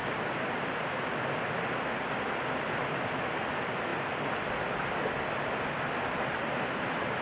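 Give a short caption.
Steady rushing of a shallow river flowing over stones.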